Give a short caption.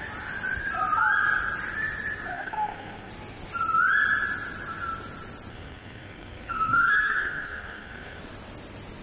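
A steady high-pitched insect drone.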